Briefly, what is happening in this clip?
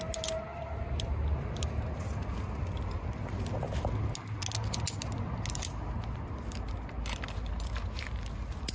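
Metal climbing hardware clicking and clinking as carabiners and a rope device are clipped and handled on a tree sling, in irregular sharp clicks, with rope and glove handling noise underneath.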